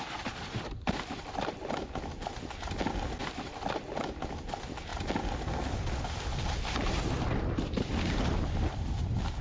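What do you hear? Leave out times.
Snowboard sliding and carving over hard-packed snow, a continuous scraping hiss that swells and eases with each turn, with wind buffeting a mouth-mounted GoPro. A couple of sharp knocks.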